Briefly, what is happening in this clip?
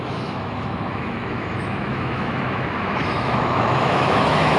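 Road traffic passing.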